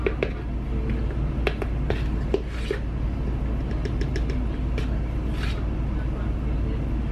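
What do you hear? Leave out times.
Scattered light clicks and knocks of a plastic protein-powder tub and scoop being handled, over a steady low hum.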